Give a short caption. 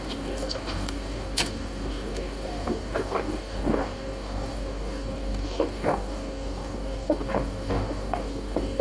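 Close-miked mouth sounds of chewing breaded chicken and rice: scattered wet smacks and clicks.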